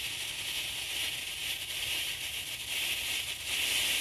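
Potassium nitrate and sugar rocket motor in a cardboard casing burning with a steady hiss, the hiss growing louder about three seconds in. It is venting smoke out of its top and side instead of through a nozzle, a burn its makers put down to wet fuel.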